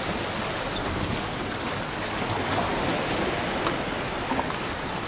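Steady rush of ocean surf washing against a rocky shoreline, with a hiss that swells about a second in and fades again, and a couple of faint clicks.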